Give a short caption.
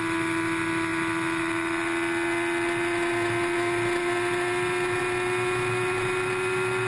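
A vehicle engine at full throttle, accelerating hard through the gears.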